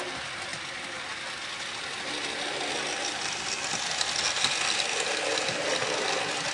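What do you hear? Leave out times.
HO-scale model train running along its track.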